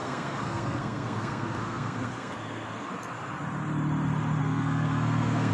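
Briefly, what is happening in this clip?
Road traffic.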